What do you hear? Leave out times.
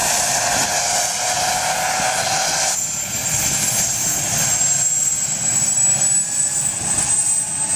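Eurocopter Super Puma helicopter's twin turbine engines and main rotor running up on the ground before takeoff.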